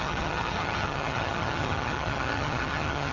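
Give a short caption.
Steady low hum of parked fire engines' diesel engines idling, with a few faint steady whining tones above it and faint voices in the background.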